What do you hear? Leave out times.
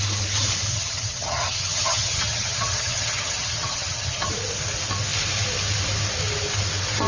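Perforated metal spatula scraping and clicking against a wok as egg, shredded chicken and cabbage are stir-fried, over a steady sizzle. The clatter comes in runs of quick strokes, with a low steady hum underneath.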